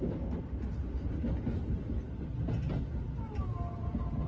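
Seibu 6000 series electric train rolling into a terminus platform, heard from the driver's cab: a steady low rumble with a few wheel clacks over the rail joints and points, and a wavering squeal from the wheels or brakes near the end as it slows to a stop.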